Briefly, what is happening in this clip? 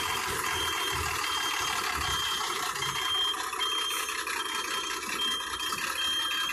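Daewoo GDW6120HG bus reversing: its reverse warning beeper sounds in even, rapid beeps over the engine running, with a few short sharp hisses of air.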